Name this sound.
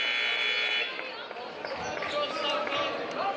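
buzzer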